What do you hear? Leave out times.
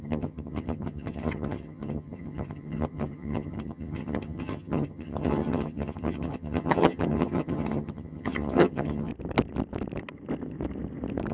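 Wind rumbling on the microphone, with rattles and knocks scattered throughout.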